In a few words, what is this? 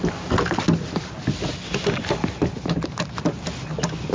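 boat handling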